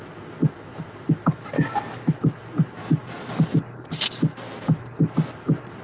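Soft, breathy chuckling: a string of short low 'huh' pulses at an uneven pace, with a few breathy exhales.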